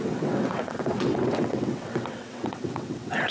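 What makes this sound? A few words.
whisper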